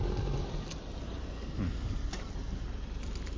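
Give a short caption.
A car driving off.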